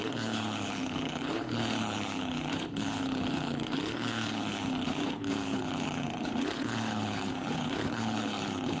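Pickup truck engine revving through a loud exhaust, its pitch rising and falling again and again.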